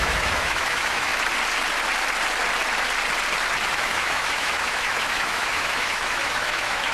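Studio audience applauding: steady, dense clapping from a large crowd.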